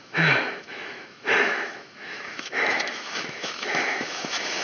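Skis scraping across hard snow in quick linked turns: a swish about once a second, the first two loudest, then softer ones.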